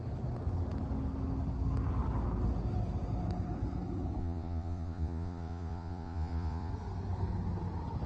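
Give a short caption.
Steady low rumble of a vehicle engine.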